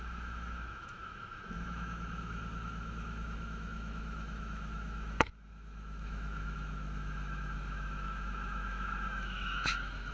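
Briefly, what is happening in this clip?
A 1998 Kenworth truck's diesel engine and road noise droning steadily inside the cab while driving.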